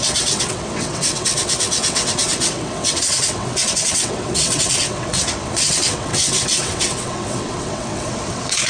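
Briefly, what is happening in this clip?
Folded cotton pad rubbing pastel powder onto paper through a cut paper stencil, in repeated short scrubbing strokes with brief pauses between them.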